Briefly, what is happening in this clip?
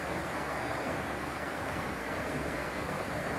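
River water rushing steadily through a gap in a low stone dam and splashing over the rocks below, a constant hiss of white water.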